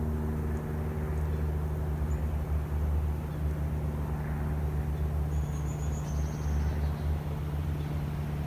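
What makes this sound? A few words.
light aircraft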